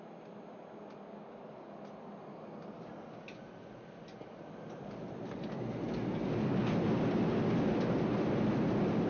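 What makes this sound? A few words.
jet engine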